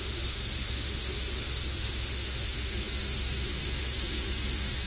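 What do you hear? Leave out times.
Steady, unchanging low hum with a hiss above it, the sound of a machine running, with no break or change in pitch.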